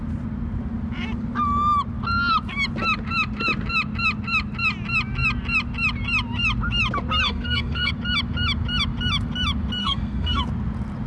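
Herring gull giving its long call: one drawn-out note about one and a half seconds in, then a fast run of loud yelping calls, about four a second, that stops near the end.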